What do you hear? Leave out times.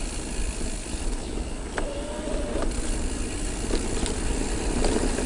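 Electric mountain bike ridden down a trail. Wind rumbles on the camera microphone over a steady hiss of tyres on dirt, with frequent sharp clicks and rattles from the bike on rough ground.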